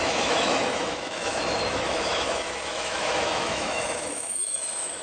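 Intermodal freight train cars rolling past at close range: a steady rush of steel wheels on the rails. Thin, high wheel squeals come briefly at the start and again, higher, about four seconds in.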